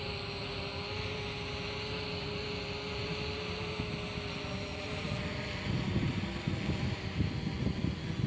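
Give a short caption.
FIMI X8 SE quadcopter hovering overhead, its propellers giving a steady hum with several held tones.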